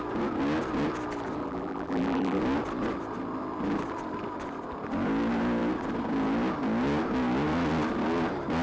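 TM 300 two-stroke dirt bike engine being ridden hard on a trail, revving up and down repeatedly as the throttle is worked. The engine picks up again and is louder from about five seconds in.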